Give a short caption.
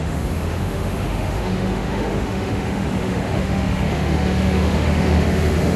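Wind noise on the microphone of a moving bicycle.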